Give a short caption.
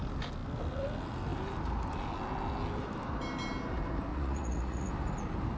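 Steady rumble of wind and road noise on a camera riding on a moving Sur Ron electric dirt bike, mixed with street traffic.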